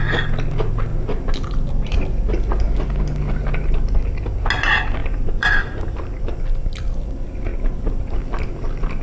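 Close-up chewing of chicken stroganoff, rice and crunchy shoestring potato sticks, with a metal spoon scraping and clinking in a glass baking dish. Two sharp clinks of the spoon on the glass come about four and a half and five and a half seconds in.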